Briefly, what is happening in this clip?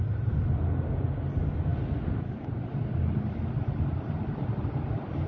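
Steady low rumble of a TTC Bombardier Toronto Rocket subway train approaching through the tunnel.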